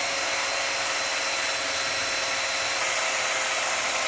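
Cordless drill spinning a small round buffing pad against a plastic headlight lens smeared with toothpaste: a steady motor whine over the hiss of the pad rubbing the lens.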